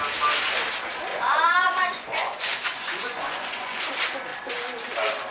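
Wrapping paper being torn and rustled off a large present in quick ripping strokes, with a child's high voice calling out about one and a half seconds in.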